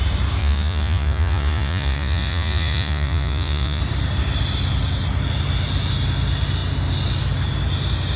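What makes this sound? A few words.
engine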